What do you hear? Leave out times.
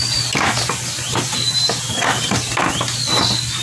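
Scattered clicks and knocks of hands fitting a rubber fuel hose onto a GY6 scooter's automatic vacuum fuel cock.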